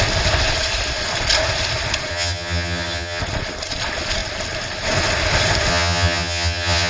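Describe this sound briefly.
Gusting wind and choppy water rushing past a sailing kayak, with waves slapping the hull and spray rattling against the camera. A steady hum runs under the noise.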